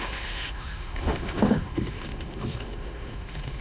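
A fish splashing at the surface of calm water, followed by a couple of sharp knocks about one and a half seconds in.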